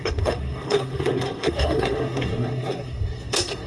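Sharp metal clicks and knocks as a steel rebar is shifted and clamped in the vise of an abrasive chop saw, the loudest knock about three and a half seconds in, over a steady low hum.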